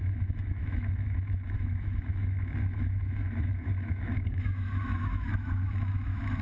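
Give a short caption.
Steady low rumble and wind noise on an action camera mounted on a cyclocross bike riding a dirt singletrail, from trail vibration and air rushing past the camera.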